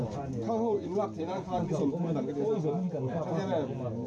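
Speech only: a man talking continuously, with no other sound standing out.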